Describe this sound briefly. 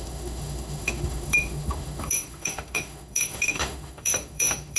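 Metal spoon stirring briskly in a small glass bowl of sauce.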